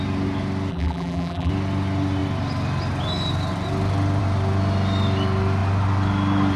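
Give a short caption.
A steady low mechanical hum, like a motor or engine running.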